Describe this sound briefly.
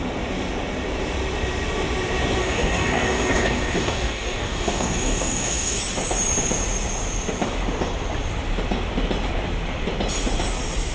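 Freight train rolling through, its wheels clicking over the rail joints, with high-pitched wheel squeal coming and going several times.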